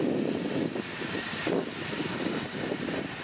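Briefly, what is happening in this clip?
BNSF diesel freight locomotives approaching and drawing close, a steady engine drone with wheel and rail noise.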